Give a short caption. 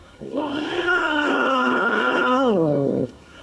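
Domestic cat yowling in long, drawn-out caterwauls.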